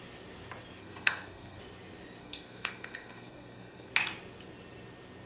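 Plastic caps of small spice jars of dried dill weed and dill seed being worked open and the jars handled: a handful of short, sharp clicks and taps, the two loudest about a second and a half and three and a half seconds in, over a low steady hum.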